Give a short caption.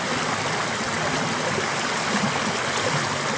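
Shallow stream rushing over low rock ledges and around boulders in small cascades: a steady rush of water that does not change.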